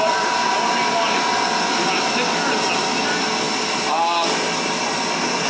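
Steady hum of supermarket meat-department refrigeration and ventilation machinery, with faint voices and a short louder bit of talk a little before the end.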